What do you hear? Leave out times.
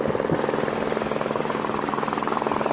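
Eurocopter AS350 AStar helicopter hovering low as it comes in to land: a rapid rotor beat over a steady engine hum.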